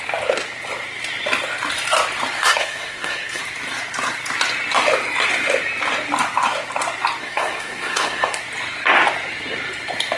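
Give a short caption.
Dog chewing and licking raw food off a wooden floor: a run of small wet clicks and crunches.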